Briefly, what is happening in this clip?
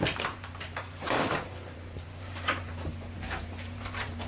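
Scattered knocks, clicks and shuffles of people moving about a small room and a door being handled.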